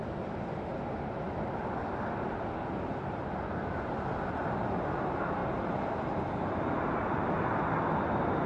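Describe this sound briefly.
Jet airliner engines running.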